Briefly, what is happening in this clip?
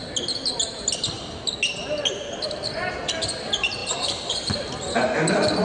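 Basketballs bouncing on a hardwood gym floor amid the chatter of players and onlookers, echoing in a large gym.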